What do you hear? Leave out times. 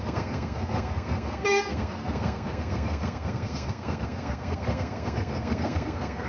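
Steady engine and road noise inside the cab of a moving bus.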